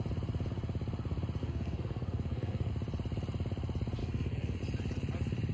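Motocross bike engine idling steadily, an even rapid pulse of firing strokes that holds the same pace throughout.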